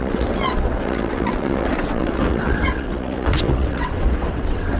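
Wind buffeting the microphone and water rushing and splashing along the hull of a small Puck-class sailboat under way. A few short high squeaks and a single knock about three and a half seconds in.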